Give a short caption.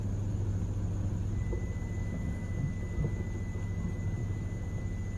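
Low steady hum with faint hiss.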